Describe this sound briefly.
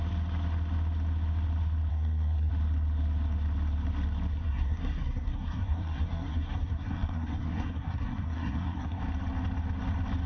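Motorcycle riding at a steady speed: the engine runs evenly under a strong, steady rush of wind and road noise on a front-mounted camera.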